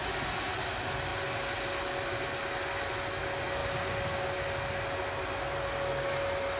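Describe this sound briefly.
Airbus Beluga XL's twin Rolls-Royce Trent 700 turbofans running at taxi power as the aircraft rolls along the runway: a steady jet rumble with a whining tone.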